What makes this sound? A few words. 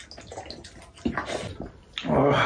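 slurping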